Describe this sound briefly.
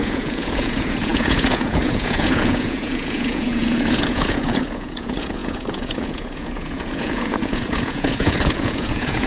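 Mountain bike rolling fast down a dirt singletrack: a continuous rumble of knobby tyres on dirt and rock.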